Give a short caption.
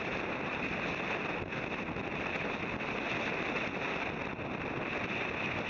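Strong wind buffeting the microphone in a steady loud rush, mixed with the wash of choppy water and spray from a boat under way at sea.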